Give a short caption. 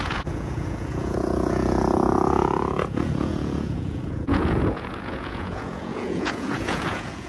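Kawasaki dirt bike engine running under throttle during a wheelie, its revs rising and falling several times.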